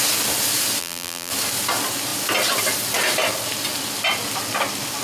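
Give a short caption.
Food sizzling on a hot outdoor griddle top, a steady hiss.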